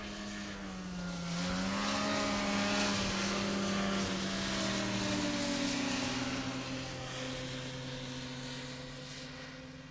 A group of snowmobiles pass on a trail approximately 100 feet away.